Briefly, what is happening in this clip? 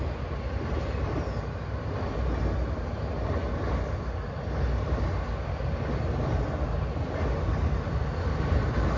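Freight train of autorack cars rolling past close by: a steady rumble and clatter of steel wheels on the rails, with a few sharp clanks from the cars.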